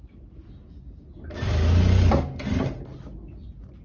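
Jack industrial sewing machine running in one short burst of about a second, starting about halfway through, then a few shorter stitches as it slows and stops.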